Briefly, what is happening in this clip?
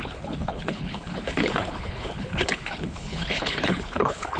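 Water slapping and splashing irregularly against the hull of a jetski at sea, over a steady low rumble of wind buffeting the microphone.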